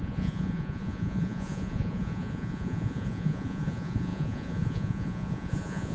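Restaurant room tone: a steady low hum of ventilation and extractor fans, with a few faint steady higher tones above it.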